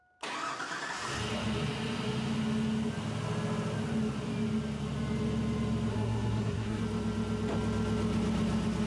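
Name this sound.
car engine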